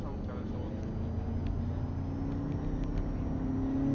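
Volkswagen Golf VII GTI's turbocharged four-cylinder engine heard from inside the cabin, pulling under acceleration out of a corner, its note rising slowly in pitch and getting louder. A few short clicks come through in the middle.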